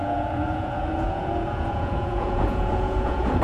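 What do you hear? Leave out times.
Hanshin 1000 series electric train gathering speed. The traction motor whine rises in pitch in several tones at once.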